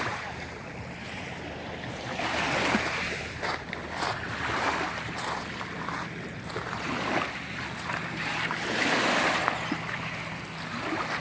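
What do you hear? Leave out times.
Shallow water sloshing and lapping around a small shrink-wrapped skin-on-frame kayak as the paddler shifts his weight and pushes on the bottom with the paddle.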